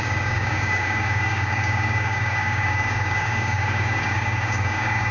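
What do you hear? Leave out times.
Chungha CHPB-2 salmon pin bone remover running: a steady motor hum with a thin, steady high whine over a hiss of water spray.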